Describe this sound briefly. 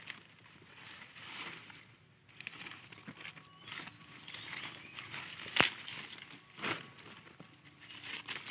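Leafy branches rustling and a plastic sack crinkling as fruit clusters are stripped off by hand and dropped into the sack, in irregular bursts.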